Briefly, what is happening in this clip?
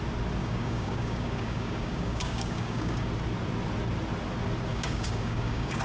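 Wire cutters snipping and wiring being pulled from a stripped microwave oven's metal chassis.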